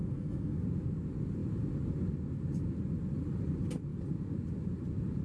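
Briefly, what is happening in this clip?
Cabin noise inside an Airbus A321 in flight: a loud, steady, deep rumble of the jet engines and the air rushing past the fuselage.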